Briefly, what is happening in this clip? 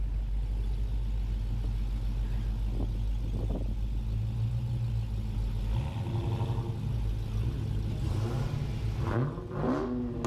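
Dodge Challenger SRT V8 engine idling.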